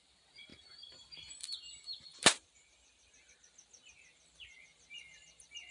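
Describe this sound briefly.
Small birds chirping and calling in short, high notes again and again. A few sharp clicks cut through.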